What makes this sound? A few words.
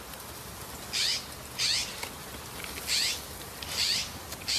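animal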